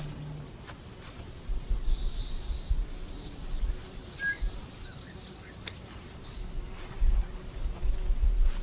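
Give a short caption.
Outdoor garden ambience.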